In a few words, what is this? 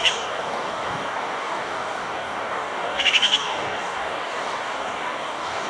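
bird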